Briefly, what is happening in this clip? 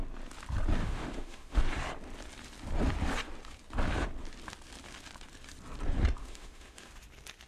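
Hands squeezing and crushing powdered gym chalk in a tub.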